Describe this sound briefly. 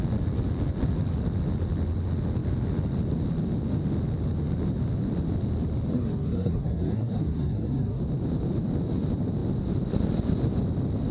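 Streak Shadow microlight's engine and pusher propeller running steadily in flight, heard from a camera on the aircraft, with heavy wind noise on the microphone.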